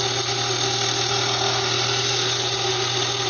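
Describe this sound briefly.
Small water-cooled lapidary trim saw running steadily with a hum and a high grinding hiss as an agate is pushed through the blade.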